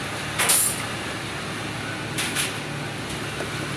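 Steady hum and fan noise of commercial kitchen machinery, such as a conveyor pizza oven and its ventilation. Brief scraping sounds come about half a second in and again around two and a half seconds in.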